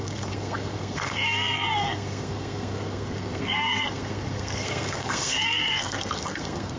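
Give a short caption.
Sheep bleating.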